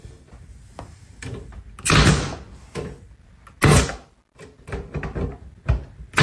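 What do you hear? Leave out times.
Pneumatic stapler firing staples through wire mesh into a wooden frame.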